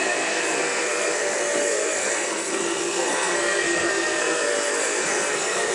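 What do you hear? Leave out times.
A loud, continuous rasping noise like a tool at work, with a few steady tones running through it.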